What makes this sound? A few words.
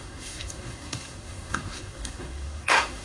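electric motor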